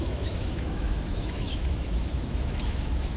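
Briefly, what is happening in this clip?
Steady low outdoor rumble with scattered short, high bird chirps and a few faint clicks.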